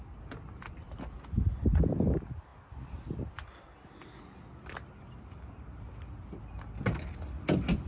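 Footsteps and phone-handling noise with scattered light clicks and a brief low rumble about one and a half seconds in, then the truck's cab door latch clicking open near the end.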